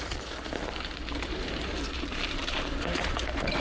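Bicycle rolling along a dirt and gravel path: tyre crunch and rattle over an even low rumble, with a few sharp clicks near the end.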